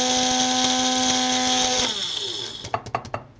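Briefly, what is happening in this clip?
Electric spice grinder grinding whole dry spices and roasted chickpeas to powder, with a steady motor whine.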